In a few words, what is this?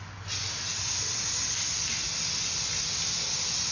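spray can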